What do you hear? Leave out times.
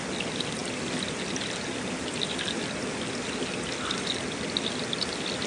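Shallow stream water flowing steadily, an even rushing trickle with no breaks.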